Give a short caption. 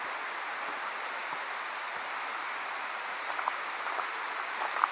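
Steady rush of flowing water from a stream in the gorge.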